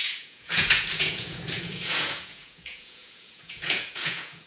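Rustling and light knocks from a person shifting in a chair and reaching down to the floor for a dropped LEGO piece, in two spells with a short quiet gap between.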